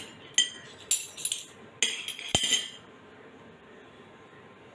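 Metal measuring spoons clinking against each other and a plate as they are set down, several sharp ringing clinks over about three seconds, then quiet.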